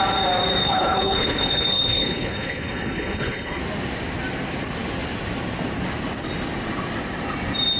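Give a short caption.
Steel wheels of a locomotive-hauled passenger train squealing on the rails as the coaches roll past and away, over a steady rolling rumble.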